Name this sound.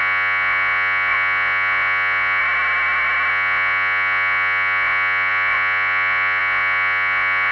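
static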